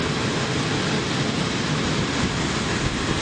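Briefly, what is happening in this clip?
Freight train hauled by an electric locomotive passing, its long string of open wagons making a steady loud rumble and clatter of wheels on rails.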